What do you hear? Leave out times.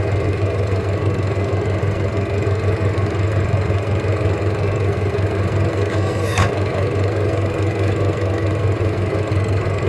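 Cine film projector running.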